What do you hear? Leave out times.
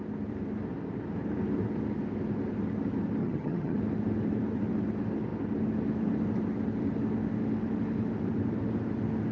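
Steady road and engine noise inside a moving car's cabin at highway speed, with a low steady drone.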